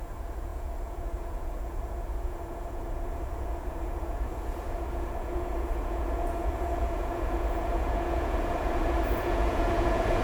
Poznan, Naramowice distruct, Rubiez, viaduct - tunel in the viaduct
pedestrian tunel in the viaduct over Rubiez street. Only freight trains use the viaduct. They normally travel slow due to their weight. The recording was made inside the tunel so the passing train sound is muffled. You can hear it's horn even after almost a minute after it passed the viaduct. (roland r-07)